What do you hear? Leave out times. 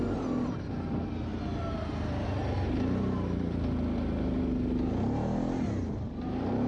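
Kawasaki ATV engine running under throttle as the quad is ridden, its pitch rising and falling with speed-ups and easings-off.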